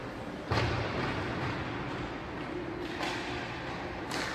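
A loud thud against the ice rink's boards and glass about a second in, with a rumbling ring afterwards, then two shorter scraping hisses, typical of hockey skates on the ice, over steady arena noise.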